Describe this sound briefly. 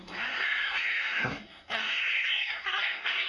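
A cat yowling in several long, wavering calls that rise and fall in pitch.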